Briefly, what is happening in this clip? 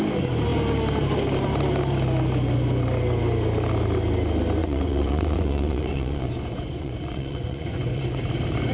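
Can-Am off-road vehicle's engine running under way over rough ground.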